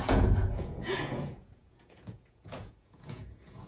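A sliding shutter or door running along its wooden track and knocking shut, followed by a few faint knocks.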